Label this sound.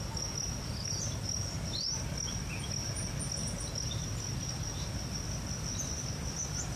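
birds and insects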